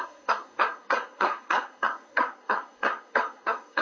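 Kitchen knife slicing through a pickled beet and knocking on the cutting board in an even rhythm of about three sharp strokes a second.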